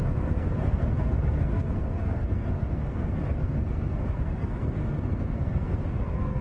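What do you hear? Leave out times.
Cabin noise of an Airbus A350-1000 airliner on final approach with gear down, heard from inside the cabin. A steady deep rumble from its Rolls-Royce Trent XWB engines carries two steady engine tones.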